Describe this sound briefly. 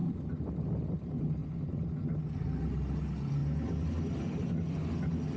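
Off-road truck's engine running steadily while the truck drives along a dirt track, picked up by a camera mounted under the chassis.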